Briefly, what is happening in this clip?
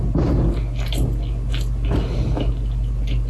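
Close-miked chewing and biting of food: wet mouth sounds, smacks and small crunches come irregularly over a steady low hum.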